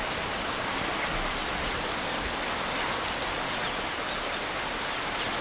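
Steady rushing noise of wind and sea, with a few short high bird calls and a brief low rumble near the end.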